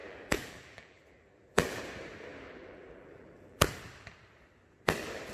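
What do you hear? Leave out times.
Aerial fireworks bursting overhead.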